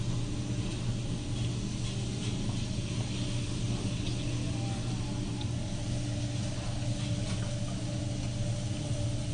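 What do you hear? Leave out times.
Meat and vegetables sizzling on a steel teppanyaki griddle, with a few sharp metal clicks from the chef's spatulas, over a steady low hum.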